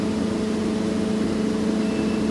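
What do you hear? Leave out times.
1997 Polar 115 guillotine paper cutter system running with a steady machine hum.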